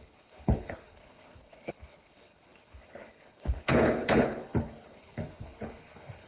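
A few dull thumps, then two loud sharp bangs about half a second apart midway through, followed by lighter knocks.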